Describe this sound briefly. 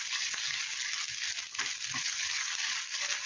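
Cut sausage pieces sizzling in oil in a small nonstick frying pan over a gas flame, a steady hiss. The pan is shaken now and then, shifting the pieces with faint ticks.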